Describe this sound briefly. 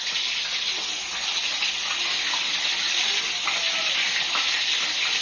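Tofu frying in hot oil: a steady sizzle with scattered small crackles and pops.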